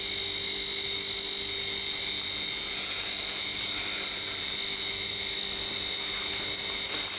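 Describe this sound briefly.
Steady chorus of frogs calling.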